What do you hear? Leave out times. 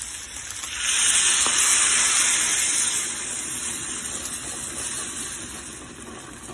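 Tomato sauce sizzling and hissing as it is poured into a glass dish of meat sitting on a gas-stove burner.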